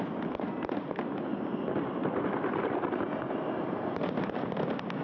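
Fireworks going off in a dense, continuous crackle, with many sharp pops and bangs scattered through it and coming thicker in the second half.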